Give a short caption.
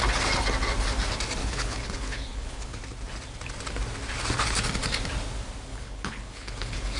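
Cloth rustling in soft swells as a kitten scrabbles and paws on a jacket and a hand moves over the fabric.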